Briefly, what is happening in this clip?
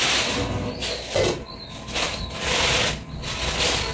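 Thin plastic packaging rustling and crinkling as it is handled and pulled off a new pot, in several bursts with short pauses between them.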